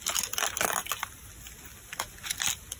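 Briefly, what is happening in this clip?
A Loopeez fidget toy, glitter-filled beads on a blue elastic cord, being squeezed and worked in the hand: quiet scattered clicks and crinkly rustles.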